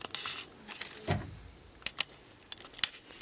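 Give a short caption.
Light rustling and scattered sharp clicks.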